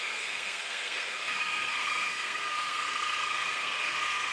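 Large water-cooled circular stone saw cutting volcanic rock into slabs: a steady hiss of blade and water spray, with a high steady whine that grows stronger about one and a half seconds in.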